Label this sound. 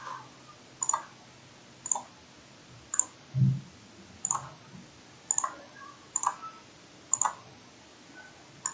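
computer mouse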